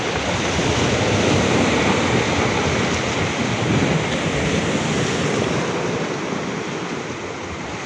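Sea water washing and churning: a steady rush that swells slightly about one and a half seconds in and eases toward the end.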